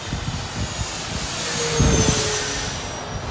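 Electric brushless motor and propeller of an E-flite Air Tractor 1.5m RC plane whining in flight, growing loudest about one and a half seconds in as it passes, its pitch dropping slightly. Gusts of wind buffet the microphone.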